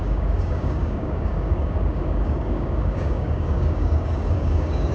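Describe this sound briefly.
Chicago CTA Brown Line elevated train heard from inside the car while it runs along the elevated track: a steady, deep rumble of wheels on rail.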